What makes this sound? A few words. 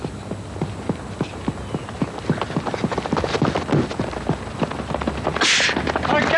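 footsteps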